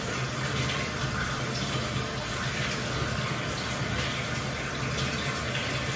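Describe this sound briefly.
Bathtub tap running, water filling the tub with a steady rush.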